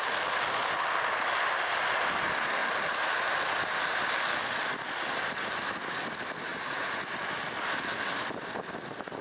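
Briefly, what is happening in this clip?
Steady rushing road and wind noise of a car driving at speed.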